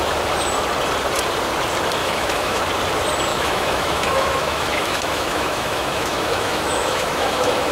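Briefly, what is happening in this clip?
Steady rushing outdoor background noise.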